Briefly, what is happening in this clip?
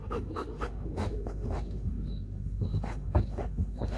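Belgian Malinois panting rapidly, still winded from a hard workout.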